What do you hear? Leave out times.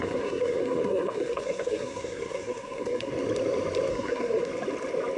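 Muffled underwater rushing and gurgling of scuba divers' exhaled regulator bubbles, heard with the camera submerged.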